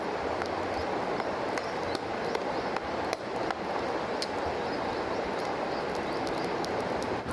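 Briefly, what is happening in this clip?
Small wood campfire crackling, with sharp pops and snaps of burning twigs scattered over a steady rushing noise.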